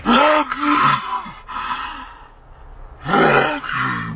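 A woman laughing loudly in two main bursts, one just after the start and a longer one near the end, with a fainter stretch between.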